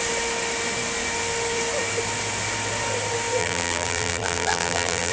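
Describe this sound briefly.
Steady loud machinery noise of a metal fabrication shop, a constant hiss with a steady hum through it.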